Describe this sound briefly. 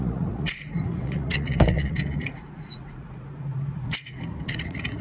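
A pickup truck drives past on the street.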